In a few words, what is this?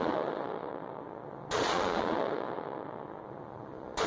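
pistol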